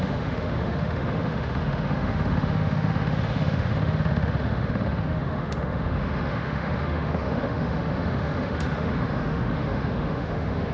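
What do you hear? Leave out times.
UH-60 Black Hawk helicopters running on the ground, their twin turboshaft engines and rotors making a steady rumble with a whine.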